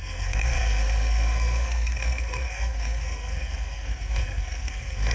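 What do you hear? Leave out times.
Formula Renault single-seater's Renault engine heard from an onboard camera, running at steady low revs as the car rolls slowly.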